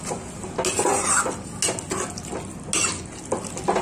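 Metal spatula stirring potato and jackfruit curry in a kadhai, mixing in freshly added water, knocking and scraping against the pan about once a second over a steady sizzle.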